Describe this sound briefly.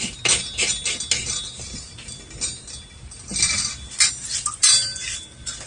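Small clicks and metal taps as the fuel cap is closed on a Coleman 400 camp stove.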